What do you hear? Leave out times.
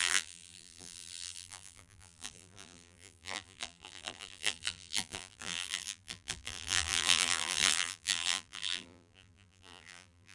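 Hands working a plastic DIY candy kit: paper-and-plastic powder packets torn and crinkled, a plastic spoon stirring and scraping in a thin plastic tray, with scattered clicks and taps of plastic parts. The noise comes in separate stretches with short quiet gaps.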